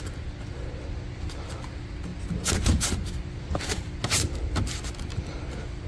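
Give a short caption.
Handling knocks and light scrapes of a pleated panel filter's frame being set into the smoke purifier's housing.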